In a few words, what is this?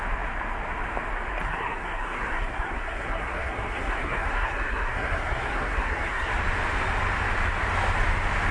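car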